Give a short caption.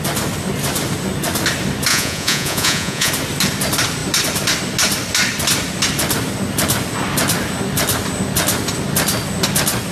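CWZD-400A three-side-seal bag-making machine running.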